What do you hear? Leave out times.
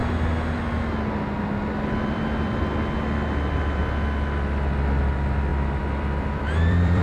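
RC airplane's electric motor and propeller whining, with wind rush over a camera mounted on the airframe.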